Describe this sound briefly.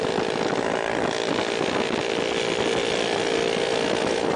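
Motorcycle with a loud exhaust cruising at steady revs, its engine note holding one pitch. Wind noise gusts on the microphone now and then.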